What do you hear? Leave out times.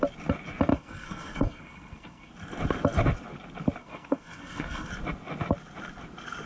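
Spinning reel being cranked, its gear whir coming and going in spells, with sharp clicks and knocks at uneven intervals from the rod and reel being handled.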